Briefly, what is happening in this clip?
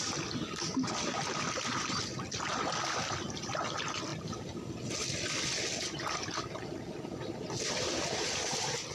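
Lime mixed with water thrown from a bucket onto a pond: a series of splashes and pouring sounds as the mix hits the water.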